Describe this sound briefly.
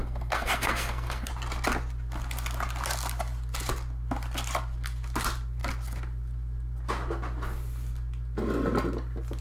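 Card packs and a hobby box being opened by hand: irregular tearing and crinkling of pack wrappers and box packaging, with scattered clicks of handling. A steady low hum runs underneath.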